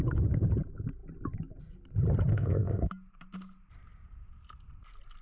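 Underwater rumble and gurgling from a scuba diver's exhaled bubbles, coming in two loud bursts. About three seconds in it cuts off suddenly to much quieter above-water sound, with light clicks and small splashes of water.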